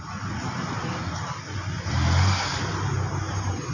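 Street traffic: a car's engine and tyres rumbling, swelling to its loudest about two seconds in as a vehicle passes close by.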